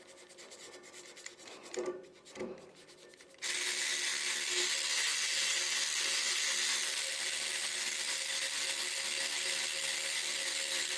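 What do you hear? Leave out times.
A small handheld electric scrubbing tool runs steadily with a constant whirring hum and hiss as it is worked over a burn-marked copper radiator pipe.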